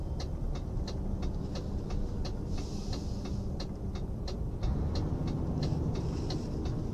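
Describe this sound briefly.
Inside the cab of a V8 Mercedes-Benz truck.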